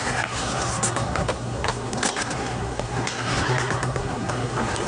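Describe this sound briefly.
A square sheet of origami paper rustling and crackling as hands fold it corner to corner and smooth the crease.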